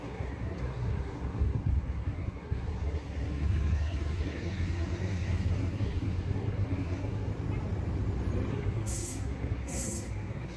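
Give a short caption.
Steady low rumble of road traffic, cars and buses running along the boulevard, heard from the sidewalk.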